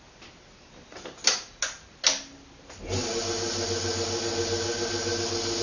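Relays or contactors in a BMW 840Ci electric conversion clicking several times as the system is switched on, the loudest three clicks about one to two seconds in. About a second later a steady electric hum and hiss starts and keeps running, with a faint rising whine near the end.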